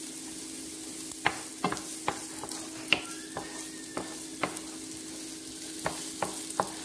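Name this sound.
frying pan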